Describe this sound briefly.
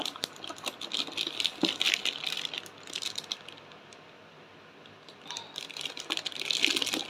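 Clear plastic wrap and packaging tray crinkling and crackling as they are handled.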